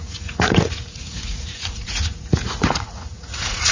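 Repotting handling noise: metal tweezers and gloved fingers working a succulent's roots in gritty potting soil, giving light rustles, scrapes and a few sharp clicks.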